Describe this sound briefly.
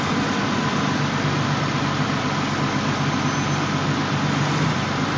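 Steady low engine drone of a heavy-haul truck pulling an oversize trailer load at slow speed, with rolling road noise.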